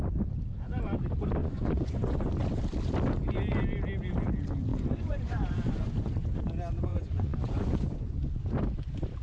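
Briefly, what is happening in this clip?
Wind rumbling on the microphone over the wash of choppy sea around a small open fishing boat, steady throughout. Brief snatches of voices come and go.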